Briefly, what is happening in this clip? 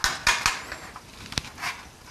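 Metal utensil clinking and scraping against a roasting pan as a cooked piece of meat is handled in it: a series of short, sharp clinks in small clusters.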